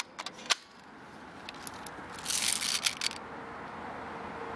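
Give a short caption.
Handling noise from a clear-plastic M4-style BB gun.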